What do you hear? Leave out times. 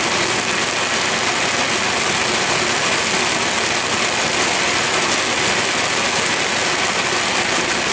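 Heavy rain beating on a semi truck's cab and windshield while driving, mixed with tyre spray through standing water on the road, an even loud rushing.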